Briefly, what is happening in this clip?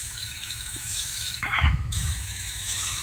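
Aerosol can of Easy-Off oven cleaner spraying onto a car wheel and tire.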